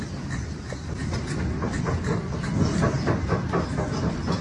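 Earthquake shaking: a continuous deep rumble with dense rattling and clattering, loudest about halfway through.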